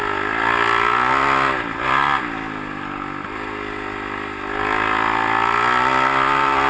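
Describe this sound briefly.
Honda CRF450X dirt bike's single-cylinder four-stroke engine running while riding, its pitch rising and falling with the throttle: several loud spells of pulling broken by quieter dips off the throttle.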